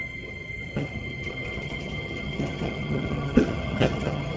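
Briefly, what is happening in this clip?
Iyotetsu 5000-series low-floor tram (car 5002) rolling past.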